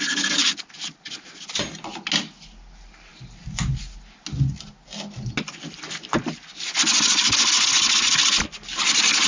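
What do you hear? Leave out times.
An electric belt sander runs steadily while a wooden knife handle is ground against the belt.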